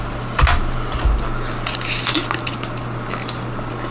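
A few scattered computer keyboard clicks, the first and loudest with a dull thump about half a second in, over a steady low electrical hum.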